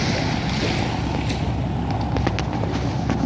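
Steady outdoor seaside background: wind on the microphone with a low rumble, and one sharp click about two and a half seconds in.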